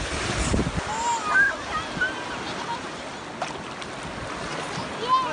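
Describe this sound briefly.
Low sea waves washing and breaking in shallow surf.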